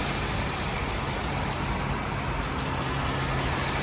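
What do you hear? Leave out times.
Small waves lapping onto a shallow sandy beach: a steady wash of surf with gentle swells as each wave runs up and retreats, over a low rumble.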